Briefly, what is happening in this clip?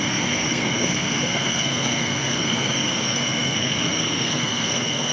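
Night insects trilling steadily at two high pitches.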